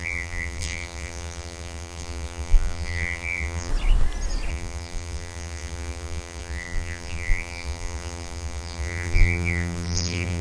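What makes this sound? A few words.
birds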